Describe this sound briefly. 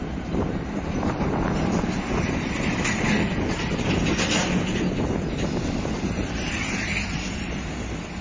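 Heavy diesel container trucks driving up an incline and passing close by, engines running and tyres on the road, with other road traffic.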